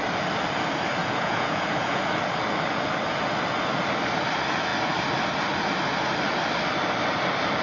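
Handheld gas torch burning with a steady hiss of the flame while it warms a gel-filled heat-shrink wire connector so that it shrinks.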